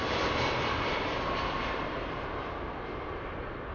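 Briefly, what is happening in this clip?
Boeing 767-300 airliner's jet engines on landing approach.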